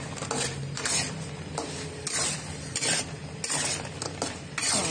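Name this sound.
spatula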